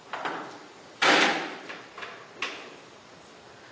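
Plastic buckets being put down and picked up: a loud hollow knock about a second in, with a few lighter knocks and handle clatters around it.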